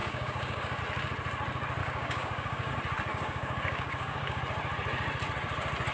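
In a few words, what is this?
engine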